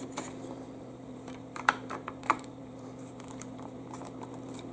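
Light scattered clicks and taps of hard plastic as the two halves of a Remington electric pole saw's handle housing are fitted and pressed together, the sharpest about two seconds in. A faint steady hum runs underneath.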